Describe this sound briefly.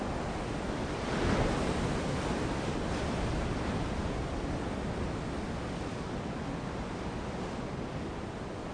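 Ocean surf breaking.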